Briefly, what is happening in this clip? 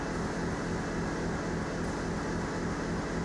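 Corrugated box production line running, with the automatic prefeeder conveyor feeding board into the flexo folder gluer: a steady machine noise with a constant low hum.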